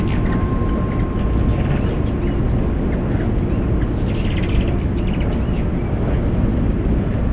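A flock of ruby-throated hummingbirds chipping and chattering as they compete at feeders: many short, high, squeaky chips scattered throughout, with a few quick rattling chatter runs, one right at the start, one about four seconds in and one near the end.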